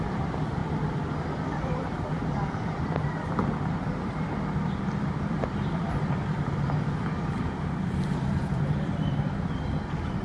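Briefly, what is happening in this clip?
Diesel engine of a Ceres Tours coach running steadily at low speed as the bus manoeuvres, a low drone heard muffled, with a few sharp clicks.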